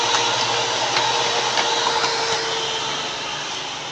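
Inverter welding machine's cooling fan running with a steady whirr and a faint steady hum, the sound fading away over the last second or so.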